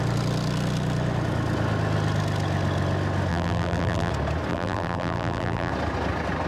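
Infantry fighting vehicle's engine running under way, a loud low drone over a wide rumbling noise; the low engine note eases off about four and a half seconds in.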